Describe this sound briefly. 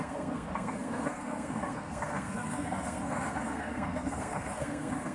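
A diesel-electric locomotive approaching and passing close by.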